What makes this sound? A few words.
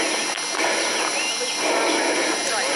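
footsteps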